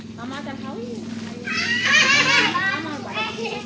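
Children's voices calling and shouting while playing, with a loud high-pitched squeal in the middle.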